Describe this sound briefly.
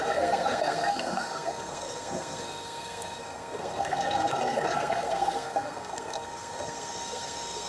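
Scuba regulator breathing heard underwater.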